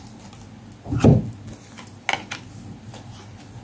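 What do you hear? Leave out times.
Tarot cards being drawn from a deck and laid down on a cloth-covered table: a handful of soft slaps and slides.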